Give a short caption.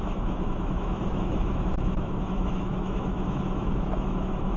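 Steady road noise inside a car's cabin on a rain-soaked freeway: tyres hissing on wet pavement over a constant low drone.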